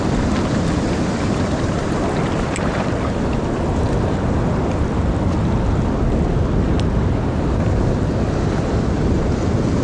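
Surf breaking and washing over a rocky shore, with wind buffeting the microphone. There are two light clicks, about two and a half and six and a half seconds in.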